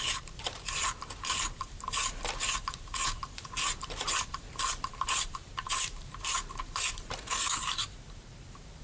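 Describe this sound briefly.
Hand-held pencil sharpener shaving a colored pencil as it is twisted in the blade.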